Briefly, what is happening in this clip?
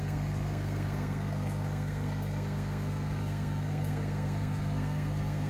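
Aquarium air pump humming steadily, with air bubbles trickling up through the tank water.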